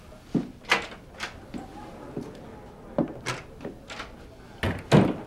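A run of separate knocks and thuds at an uneven pace, the loudest a heavy double thump about four and a half seconds in.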